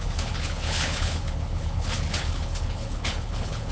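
Packing paper rustling and crinkling in short bursts as it is pulled out of a cardboard shipping box, over a steady low rumble.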